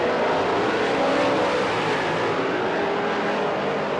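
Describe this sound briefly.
Dirt-track modified race cars running at race speed, several engines heard together, their pitch rising and falling as the cars circle the oval.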